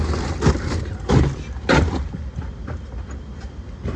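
A few short, sharp knocks and clicks, the loudest about two seconds in, over a low rumble.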